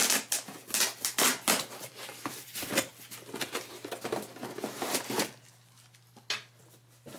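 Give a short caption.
Cardboard shipping box being torn open by hand, with paper and packaging crinkling.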